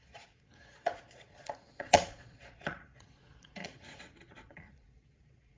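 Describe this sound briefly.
Hard plastic clicks and knocks as a 3D-printed battery holder is unlatched and pulled out of a Fuji GX680 battery tray and set down on a wooden tabletop: an irregular string of sharp taps.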